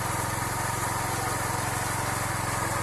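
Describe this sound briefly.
Small engine of a walk-behind paddy reaper running steadily as it cuts rice, growing gradually louder as it comes closer.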